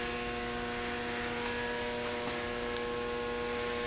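Steady electrical hum, a stack of even tones that holds unchanged, over a faint hiss, with a light click just after the start.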